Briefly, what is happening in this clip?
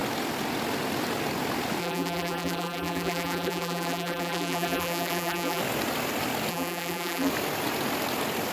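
Fast river rapids rushing steadily over rocks.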